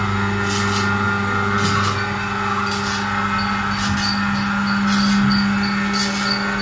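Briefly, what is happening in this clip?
Electric motor of a home-built platform lift humming steadily as the platform carries a person down.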